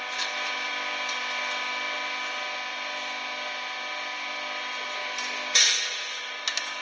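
Hydraulic notching machine running steadily, its pump motor giving a hum of several steady tones. About five seconds in comes one loud sharp bang, followed just after by two light clicks.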